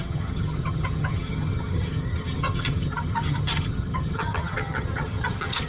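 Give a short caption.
Chickens clucking in short calls, over a low steady rumble, with a few sharp knocks.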